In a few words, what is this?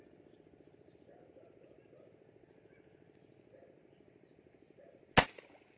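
air rifle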